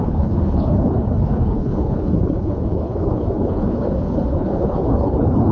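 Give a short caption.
Boeing 737-800's CFM56 jet engines.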